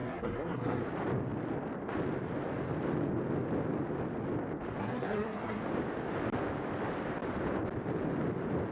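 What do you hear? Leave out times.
Wind rushing over the camera's microphone at skiing speed, a steady noisy rush, mixed with the hiss and scrape of skis carving on packed groomed snow.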